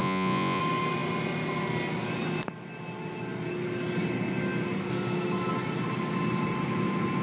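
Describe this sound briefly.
Automatic tunnel car wash heard from inside the car's cabin: water spraying and cloth wash strips sweeping over the windshield and body, over a steady machinery hum.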